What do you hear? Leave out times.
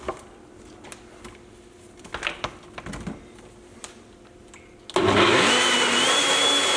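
A few light clicks and knocks.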